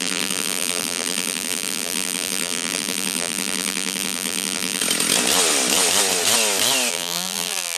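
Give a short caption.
Stihl 036 (MS 360) chainsaw's 61 cc single-cylinder two-stroke engine running just after a cold start.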